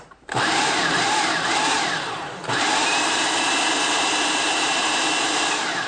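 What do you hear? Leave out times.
Countertop food processor run in repeated pulses, blending chickpeas, tahini and roasted red pepper into hummus.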